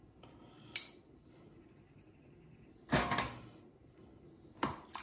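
Metal tongs clicking sharply against a stainless steel tray, then a marinated pork steak set down with a heavier thud in an empty stainless steel gastronorm pan about two and a half seconds in, followed by two lighter clicks near the end.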